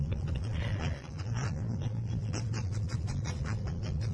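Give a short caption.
A dog panting, over a steady low hum and scattered short clicks.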